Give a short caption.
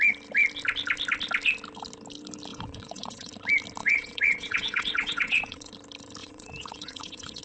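Birds chirping in quick runs of high notes, four or five short bouts, over a steady low hum from a small battery-powered DC water pump motor, with a faint trickle of water from its spout.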